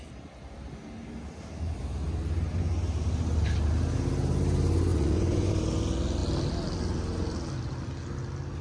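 A motor vehicle driving past, its engine getting louder to a peak about halfway through and then fading away.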